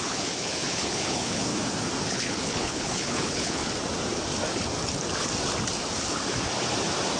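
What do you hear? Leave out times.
Shallow beach surf washing and foaming steadily, with wind buffeting the microphone.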